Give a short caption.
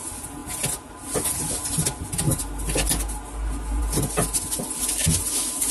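Irregular knocks, taps and rustles from handling cardboard templates and wooden battens.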